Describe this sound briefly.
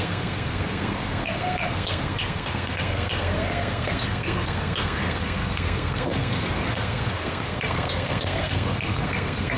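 Two puppies play-fighting on a concrete floor: an irregular scatter of faint clicks and taps from claws scrabbling and jaws snapping.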